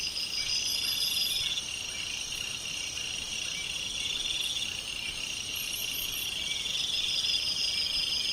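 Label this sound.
insects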